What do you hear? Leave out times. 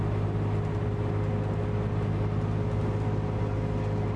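A 1998 New Flyer D40LF transit bus cruising at a steady speed, heard from inside. Its Cummins ISC diesel engine and drivetrain make a steady low drone over road noise.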